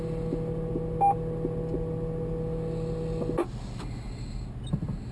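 Amateur radio receiver with an open carrier between transmissions: a steady hum and tone, a short beep about half a second in, then a sharp click as the carrier drops, leaving a fainter hiss.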